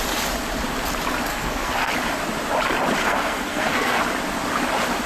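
A person wading through a shallow stream, water sloshing and splashing with each step in a few uneven bursts.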